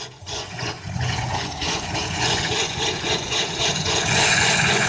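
Engines of full-size demolition derby cars revving hard as they push and ram in the arena. The sound grows louder about a second in and again near the end, when a hiss joins it.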